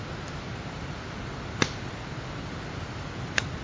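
Wood fire burning in a metal fire pit, logs crackling with three sharp pops: a faint one about half a second in, a loud one near two seconds and another near the end, over a steady hiss.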